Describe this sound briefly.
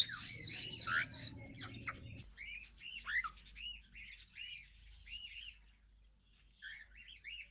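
Cockatiels whistling and chirping.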